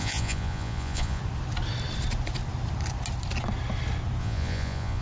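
Needle-nose pliers handling the fuel hose and small inline fuel filter of a generator engine that is not running. Two sharp metallic clicks, one shortly after the start and one midway, with fainter handling noises between, over a steady low hum.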